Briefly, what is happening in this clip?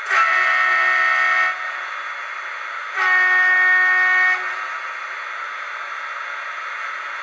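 Sound decoder of a Fleischmann Taurus model electric locomotive, playing through its small speaker over a constant background hum.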